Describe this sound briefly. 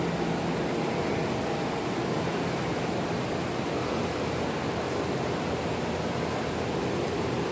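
Steady rushing noise of an underground subway platform, even in level throughout, with no distinct events.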